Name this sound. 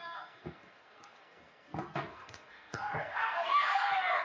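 boxing footwork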